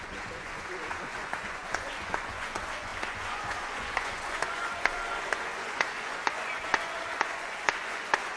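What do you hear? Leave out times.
Concert-hall audience applauding.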